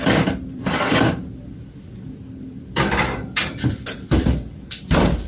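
Baking pans of batter knocking and clattering onto the metal oven rack, with handling noise between, then the oven door shut with a loud thump about four and a half seconds in.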